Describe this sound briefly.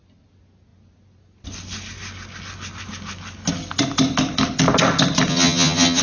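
Wire balloon whisk beating egg whites in a glass bowl.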